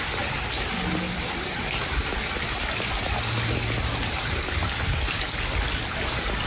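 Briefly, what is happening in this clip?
Steady rain falling, an even constant hiss.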